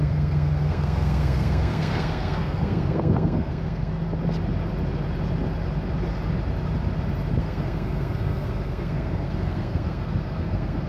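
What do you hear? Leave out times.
Steady engine drone and road noise heard from inside a vehicle's cabin while it drives along a highway.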